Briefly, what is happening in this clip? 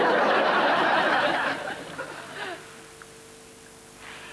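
Studio audience laughing after a sitcom punchline.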